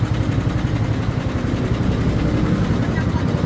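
Steady low mechanical rumble of the racing-car ride's small cars running on their track.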